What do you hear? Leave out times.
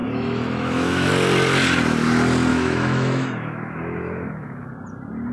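Motor vehicle engines passing by, the engine note shifting in pitch as they go.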